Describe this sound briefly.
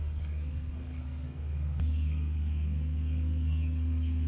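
A motor hums steadily at a low, even pitch, its tone shifting slightly a couple of times.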